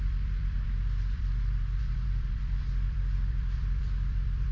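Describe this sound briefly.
A steady low rumble with a light hiss above it, unchanging throughout.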